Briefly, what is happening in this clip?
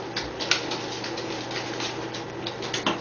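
Scattered light taps and scratches at irregular intervals as a kitten scampers and pounces about on the floor, over a steady low hum.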